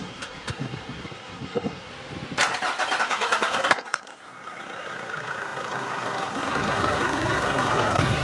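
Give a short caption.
Nissan Navara D40 common-rail diesel being started: a few sharp clicks.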